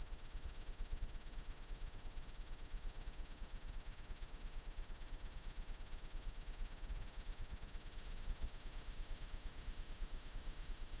Šlavantai, Lithuania - Grasshoppers
Grasshoppers chirping away in the evening. Recorded with ZOOM H5.